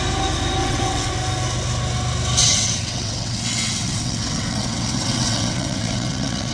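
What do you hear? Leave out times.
BNSF freight train of open-top hopper cars passing, steel wheels rumbling on the rails under the steady low drone of a diesel locomotive, slowly fading as the train moves away.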